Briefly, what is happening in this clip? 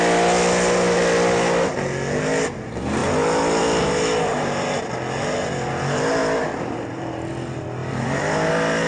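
Lifted mud truck's engine revving hard at high rpm as it churns through a mud pit, its pitch rising and falling again and again.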